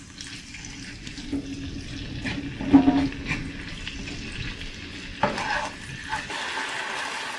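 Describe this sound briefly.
Yogurt-marinated diced chicken sizzling in a non-stick frying pan as it is scraped in from a bowl and stirred with a wooden spatula; the sizzle builds steadily louder and brighter.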